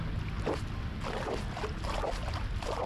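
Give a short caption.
A cast bait splashing into a muddy pond, among a few short, irregular bursts of sound.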